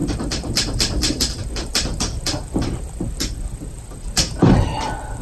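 Marker pen scratching and squeaking on a board in quick, uneven strokes as something is written or drawn, with one louder knock near the end.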